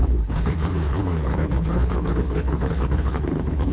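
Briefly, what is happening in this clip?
The 13B rotary engine of a wooden Thai long-tail drag boat, running loud.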